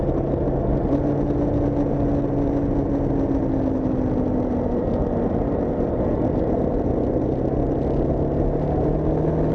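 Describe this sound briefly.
Motorcycle engine running steadily on the move, with wind and road noise.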